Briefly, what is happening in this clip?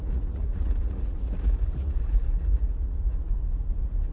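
A car driving along a road: a steady low rumble of engine and tyre noise.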